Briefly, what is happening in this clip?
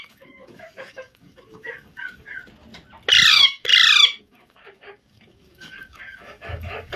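Alexandrine parakeet giving loud, harsh two-note squawks, each note sweeping down in pitch.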